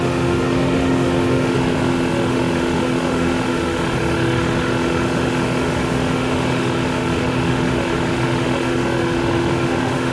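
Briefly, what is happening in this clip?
New Holland 8070 combine harvester running steadily under load as it cuts and threshes rice: a continuous engine and machinery drone with a steady hum.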